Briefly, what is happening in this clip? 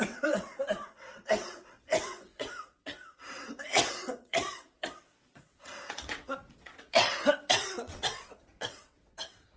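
A person coughing hard and over and over.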